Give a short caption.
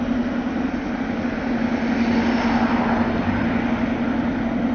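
Diesel locomotives, an EMD GP38-3 and GP38-2, running with a steady low drone as they approach.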